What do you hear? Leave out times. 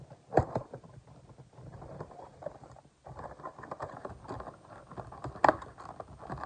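Cardboard Funko Pop box being opened by hand: cardboard and plastic packaging rattling, tapping and scraping.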